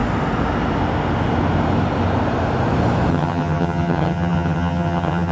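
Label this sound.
car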